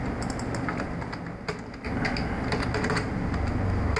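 Computer keyboard typing and mouse clicks: scattered light clicks in short clusters, as colour values are keyed into a field.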